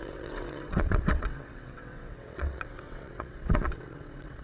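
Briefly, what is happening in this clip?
ATV engine running along a rough dirt trail.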